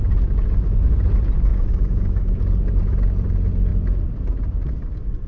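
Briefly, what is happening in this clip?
Strong gusty wind buffeting the microphone: a loud, continuous low rumble.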